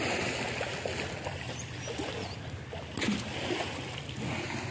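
Pond water splashing and trickling, with one sharp knock about three seconds in.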